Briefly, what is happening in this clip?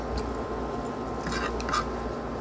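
A metal fork tapping and scraping on a wooden cutting board as it gathers dry crumbs, giving a handful of sharp, irregular clicks.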